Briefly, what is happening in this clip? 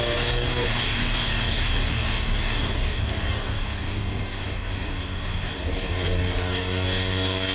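Inline-four sport bike engine ridden at speed, its note climbing under throttle several times and dropping back in between, over steady wind rush on a helmet-mounted camera.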